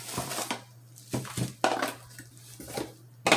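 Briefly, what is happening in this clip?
Unpacking a rifle scope base: a cardboard box is pulled apart and a bubble-wrapped metal base is taken out and handled, giving rustling of cardboard and plastic with irregular light knocks and clatter on the table.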